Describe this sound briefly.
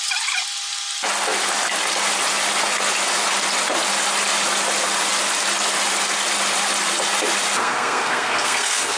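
Water poured into a steel mixing bowl of chicken and starch batter.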